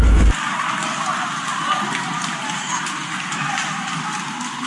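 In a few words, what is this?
street ambience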